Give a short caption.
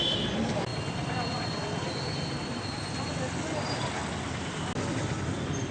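Street noise: a steady rumble of road traffic mixed with people talking nearby.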